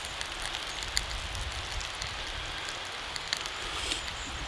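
Small wood campfire burning with a steady hiss and scattered small crackles and pops, snails in their shells roasting in the embers.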